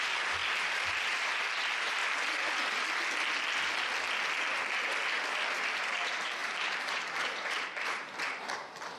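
Audience applauding steadily, thinning to scattered claps near the end.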